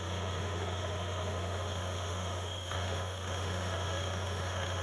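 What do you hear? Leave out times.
DeWalt 16-inch scroll saw running, its reciprocating blade cutting through a thick hardwood spoon blank with a steady hum and sawing noise.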